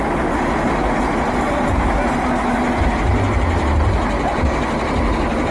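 Caterpillar motor grader's diesel engine running steadily: a loud, even mechanical noise over a deep rumble.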